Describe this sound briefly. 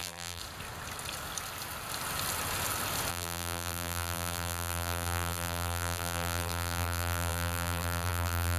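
Toilet fill valve in a bucket reservoir, fed by a garden hose, opening up and spraying water into the bucket as it starts to fill.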